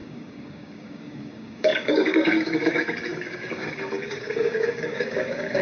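Water poured from a glass measuring cup into a glass carafe, starting suddenly about two seconds in; the pouring splashes steadily and its pitch rises as the carafe fills.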